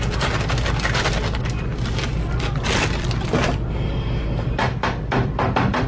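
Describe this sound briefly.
Thin plastic bag of brownie mix crinkling and rustling as the powder is shaken out of it into a foil pan.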